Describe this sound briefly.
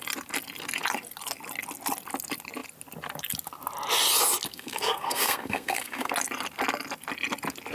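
Spicy stir-fried pork tripe and melted cheese sizzling and bubbling on an electric griddle: a steady crackle of many tiny pops.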